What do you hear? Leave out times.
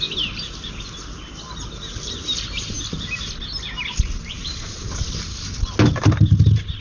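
Birds chirping faintly in the background over a low rumble of outdoor noise.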